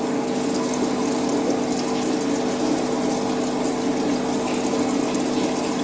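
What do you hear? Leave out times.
Aquarium pump humming steadily, with water running and splashing in the tank.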